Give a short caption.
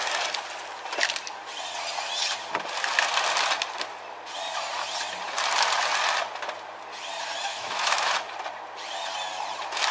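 Forestry harvester's Kesla head processing a felled spruce.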